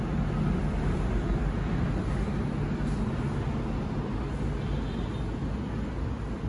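Steady road traffic noise, a continuous low rumble with no distinct events.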